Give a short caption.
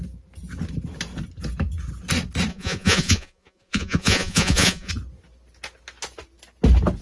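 Hard plastic parts of a DeWalt drill body and black horn trumpets being handled and fitted together on a workbench: irregular clicking, clattering and rustling.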